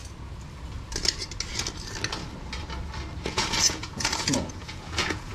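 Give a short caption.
Metal tongs clinking and scraping against a stainless-steel stockpot and the shell of a boiled mud crab as the crab is gripped and lifted out of the water: irregular sharp clatters over a low steady rumble.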